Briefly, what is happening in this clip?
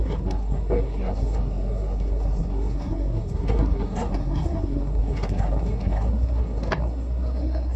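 Toyota FJ40 Land Cruiser's inline-six engine running steadily, heard from inside the cab as it crawls an off-road trail.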